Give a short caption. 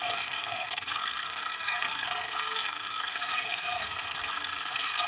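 A few light clicks and knocks of handling.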